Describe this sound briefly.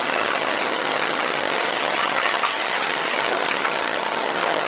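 High-reach CAT 352 F demolition excavator breaking down a concrete building: a steady clattering rush of concrete rubble crumbling and falling, over machine noise.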